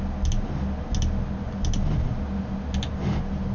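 Computer mouse buttons clicking about five times, roughly once every second or less, each click a quick double tick of press and release, over a steady low hum.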